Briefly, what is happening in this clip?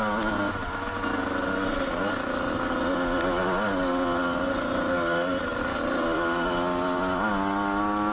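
Suzuki RM125 single-cylinder two-stroke dirt bike engine under way, its revs climbing and falling again and again as the throttle is worked.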